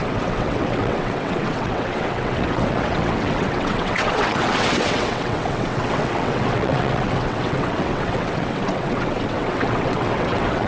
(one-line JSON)
{"title": "Ajaccio, France - Capo Di Feno 02", "date": "2022-07-28 20:30:00", "description": "Beach Sound\nCaptation ZOOM H6", "latitude": "41.93", "longitude": "8.62", "timezone": "Europe/Paris"}